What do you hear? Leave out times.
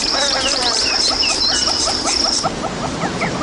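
Wildlife ambience: a steady, high pulsing insect trill over a dense run of short, rapid chirps.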